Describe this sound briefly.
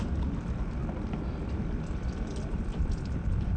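Wind rumbling on the camera microphone over the wash of the sea below the pier.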